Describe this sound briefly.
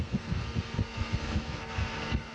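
Towboat's outboard motor running steadily at speed, with wind rushing over the microphone.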